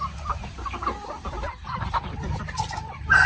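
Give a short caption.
Burmese game chickens clucking around the wire cages.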